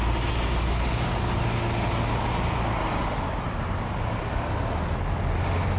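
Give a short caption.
Norfolk Southern diesel locomotive rumbling as it approaches along the tracks.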